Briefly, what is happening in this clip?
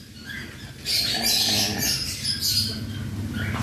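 A flock of cockatiels squawking and chirping.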